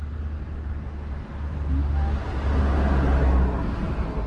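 A car passing on the street: a low engine rumble with tyre and road noise that swells to its loudest about three seconds in, then fades.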